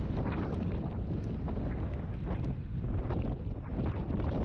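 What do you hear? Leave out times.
Wind buffeting the microphone of a camera on a moving scooter, with the scooter's running motor and road noise underneath.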